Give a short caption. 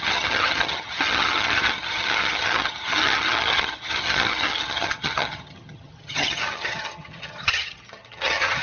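Sea snail shells clattering and grating against one another and the metal bowl as they are rubbed and stirred by hand in salted water, with some splashing.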